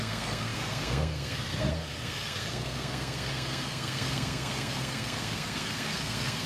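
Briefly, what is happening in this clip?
A steady engine hum under the continuous hiss of high-pressure water spraying mud off mud truck tyres.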